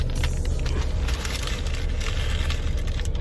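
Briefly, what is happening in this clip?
Paper sandwich wrapper crinkling and rustling in the hands while a chicken sandwich is chewed, over a steady low hum in a car cabin.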